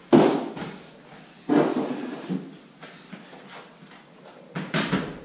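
Three thuds of children landing flips and tumbling on the floor: two close together near the start, and a third about three seconds later.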